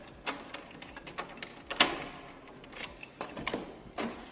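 A hotel room door being unlocked with a key and opened: a run of irregular clicks and knocks, the loudest about two seconds in and another just after four seconds.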